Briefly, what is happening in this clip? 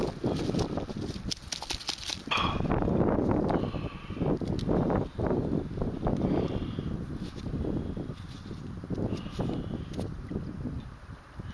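Wind buffeting the microphone, with scratchy rustling and scraping as fingers rub caked soil off a small dug-up metal find held close to the microphone.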